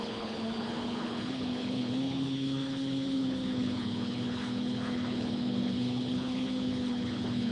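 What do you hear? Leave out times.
DJI F450 quadcopter's four brushless motors and propellers humming loudly, heard close up from the phone on board.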